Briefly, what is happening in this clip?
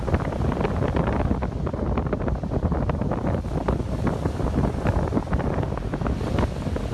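Strong wind buffeting the microphone in uneven gusts, with waves washing in underneath.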